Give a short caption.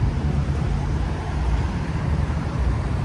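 Road traffic at a city intersection.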